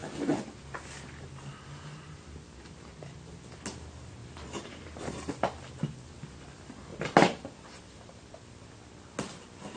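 A cardboard box sealed with double packing tape being cut and pulled open by hand: scattered short scrapes, rips and knocks of tape and cardboard, the loudest about seven seconds in.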